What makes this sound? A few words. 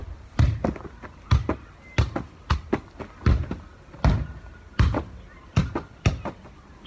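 ball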